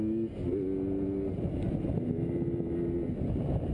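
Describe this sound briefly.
Yamaha Blaster ATV's single-cylinder two-stroke engine being ridden hard, its pitch climbing again and again as it revs up and dropping back between climbs.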